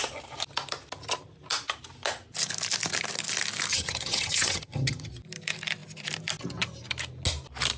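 Irregular sharp plastic clicks and taps of a Fujifilm Instax Mini 11 instant camera being handled and fitted with a small part, with a dull thump about five seconds in.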